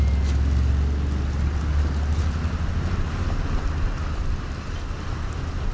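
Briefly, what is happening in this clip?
Low, steady engine rumble from a tugboat under way, heard over wind and water hiss.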